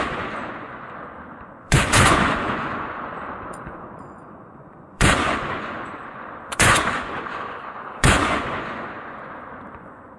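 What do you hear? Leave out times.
M1 Garand semi-automatic rifle firing .30-06 rounds.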